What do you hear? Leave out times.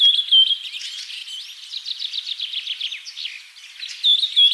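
Birds chirping and singing.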